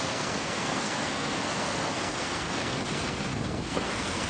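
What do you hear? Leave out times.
Strong storm wind and driving rain, a loud, steady rush with gusts buffeting the microphone. It is a windstorm violent enough to bring down trees, which the filmer calls a tornado.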